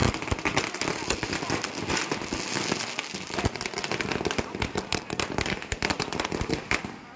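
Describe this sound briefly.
A string of firecrackers going off in a rapid, continuous run of sharp bangs.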